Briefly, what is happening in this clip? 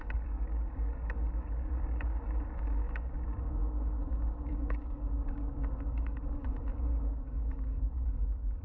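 Wind buffeting a bicycle-mounted GoPro's microphone while riding along a paved trail: a loud, steady rumble with tyre and road noise, dotted with frequent small sharp clicks and rattles.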